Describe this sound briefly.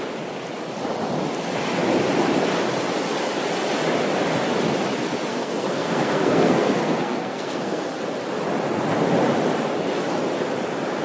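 Small waves washing up on a sandy beach.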